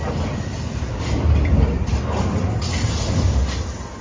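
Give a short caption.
Intermodal freight train's container and swap-body wagons rolling past: a steady rumble of wheels on rail with a high hiss and light clatter.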